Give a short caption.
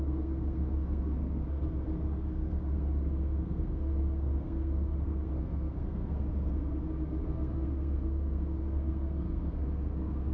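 Vehicle engine and drivetrain running steadily, heard from inside the cab while driving over a snow-covered track: a constant low hum with a steady tone above it.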